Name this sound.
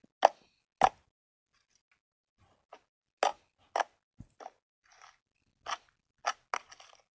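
slime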